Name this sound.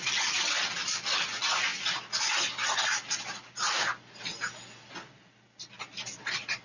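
rustling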